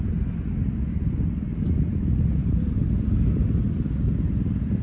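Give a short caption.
Low, uneven rumble of road traffic.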